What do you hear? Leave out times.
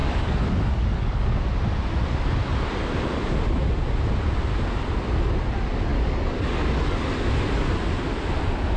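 Ocean surf breaking and washing on a beach in a steady rush that swells and eases, with wind buffeting the microphone in a low rumble.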